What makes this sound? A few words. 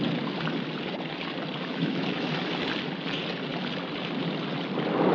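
thunderstorm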